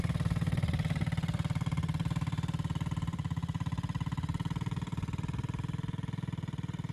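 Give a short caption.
Small engine running steadily at idle, with a fast, even pulsing.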